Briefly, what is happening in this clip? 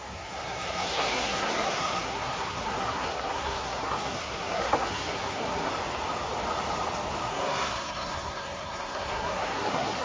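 Class 186 Traxx electric locomotive and a long, heavy container train passing close by: steady rumble and clatter of wagon wheels over the rail joints.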